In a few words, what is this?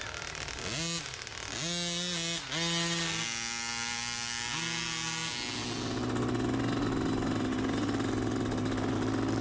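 dirt bike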